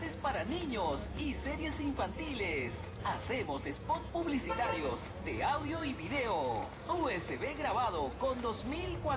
Speech > Solo speech
Vocal Paruro Lima Peru Vendedor de USB con canciones
Vocal Sound. Recorded audio heard on the streets of Paruro - Lima in a business that sells USBs recorded with songs. Paruro Street in Lima is a historic, bustling lane famed for its traditional watch repair shops, old-school jewelry stores, and classic street food like anticuchos. It feels like a step back in time with its colonial balconies and authentic local vibe.
peru, Paruro, lima, VOCAL, coster, usb, Street, vendors